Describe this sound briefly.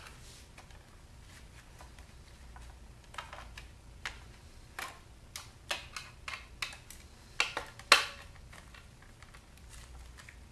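Scattered sharp clicks and knocks of a portable DVD player's plastic case being handled and pried apart as its back panel is worked off, over a faint steady low hum.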